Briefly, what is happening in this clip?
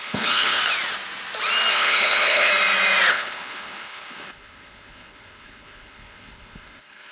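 Workshop sounds during steam-bending preparation of oak. A steady hiss of steam comes from a steam generator.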